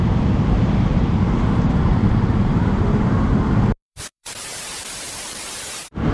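Steady low street-traffic and road noise, which cuts off abruptly about four seconds in. After a brief gap comes an even hiss of TV static from a glitch-style video transition effect, lasting about a second and a half.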